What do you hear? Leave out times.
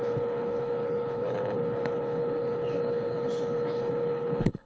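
Computer mouse clicks: a few sharp single clicks.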